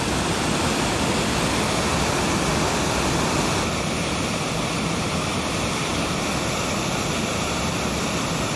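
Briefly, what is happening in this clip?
Steady rushing of a river waterfall.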